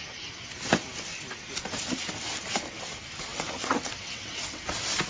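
Scuffling as a man tries to handle a condor at the enclosure wall: scattered knocks, clicks and rustles, with a short louder rush of noise about four and a half seconds in.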